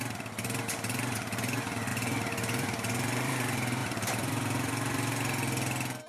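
Small motorcycle engine running at idle, loud and steady with a slightly wavering pitch. It comes in abruptly at the start and cuts off shortly before the end.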